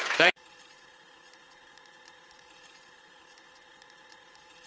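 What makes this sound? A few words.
audience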